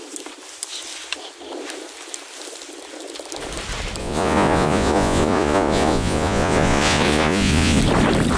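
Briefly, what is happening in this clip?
Wind buffeting a skier's camera microphone.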